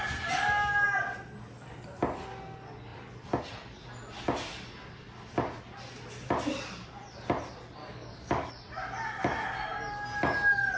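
Chef's knife slicing a banana on a cutting board, the blade knocking the board about once a second. A rooster crows twice, once at the start and again near the end.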